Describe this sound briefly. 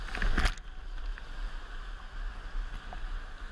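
Whitewater rapids rushing steadily around a kayak as it is paddled through.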